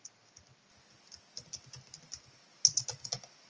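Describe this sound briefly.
Computer keyboard typing in short irregular runs of keystrokes with pauses between them.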